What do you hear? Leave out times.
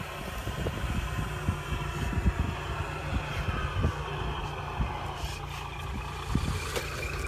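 Wind buffeting the microphone, with a low rumble and scattered thumps, over the faint whine of radio-controlled scale trucks' electric motors rising and falling as they drive.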